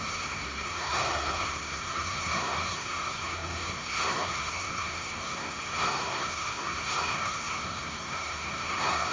Porto, corner of Rua Cabo Simao - into the drain
i put the microphone into a crack on a drain hatch. power slashes of a strong current in a small space.
1 October 2013, ~17:00